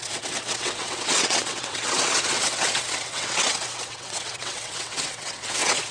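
Tissue paper in a gift box crinkling and rustling as it is unfolded and pushed aside by hand, with louder crackles about a second in, near the middle and about five and a half seconds in.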